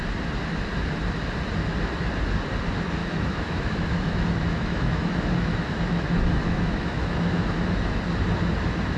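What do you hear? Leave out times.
Steady background noise: a low rumble with hiss over it and a faint, thin high tone, unchanging throughout.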